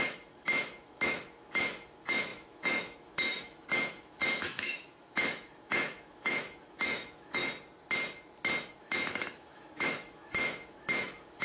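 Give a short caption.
Hand hammer striking hot steel rebar on an anvil, drawing the spoon handle out square, each blow ringing off the anvil.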